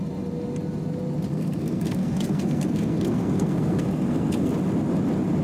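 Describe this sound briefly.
Inside the cabin of an Airbus A320-family airliner during the takeoff roll.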